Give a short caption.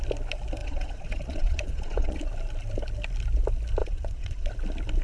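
Underwater ambience picked up by a submerged camera: a steady low rumble of moving water with many small scattered clicks and crackles.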